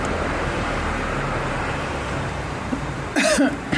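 A person coughing once, short and loud, near the end, over steady low background noise.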